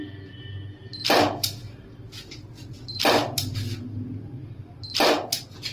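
A camera shutter firing three times, about two seconds apart. Each loud click is followed by a softer click or two, and a short faint high beep comes just before each shot.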